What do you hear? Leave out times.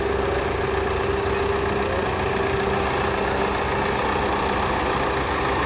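Vintage tractor engines running steadily as the tractors drive past.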